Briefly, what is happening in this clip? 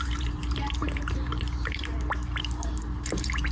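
Water poured slowly into a glass canning jar packed with raw chicken breasts: faint trickling and dripping with small scattered clicks, over a steady low hum.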